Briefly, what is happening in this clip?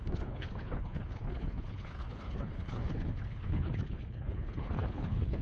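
Wind buffeting an action camera's microphone while cycling at speed: a steady low rumble with gusty surges and pops, mixed with tyre and road noise.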